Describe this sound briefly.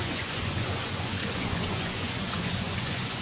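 Heavy rain pouring steadily.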